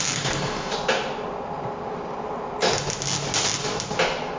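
MIG welder arc crackling and spitting as exhaust sheet metal is tack-welded, in two short bursts: one lasting about a second at the start, the other about a second and a half, starting near the three-second mark.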